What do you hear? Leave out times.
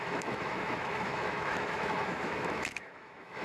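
Wind rushing over the microphone of a camera mounted on a racing bicycle at speed, with tyre noise on asphalt and scattered sharp clicks and rattles.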